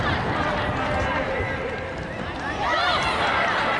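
Pitch-side sound at a rugby lineout: women players shouting calls about three seconds in, over steady crowd and stadium ambience.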